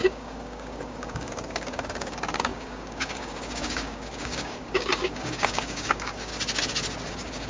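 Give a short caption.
Paintbrush stroking black paint onto a metal attachment plate: an irregular scratchy swishing that comes and goes with each stroke, with scattered small clicks and knocks.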